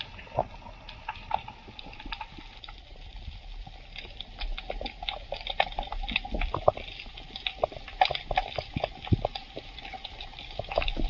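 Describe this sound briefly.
Underwater reef ambience picked up by a diving camera: many scattered sharp clicks and crackles over a faint low rumble.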